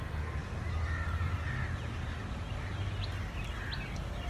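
Crows cawing in the background, with a few short, high bird chirps in the second half over a low, steady rumble.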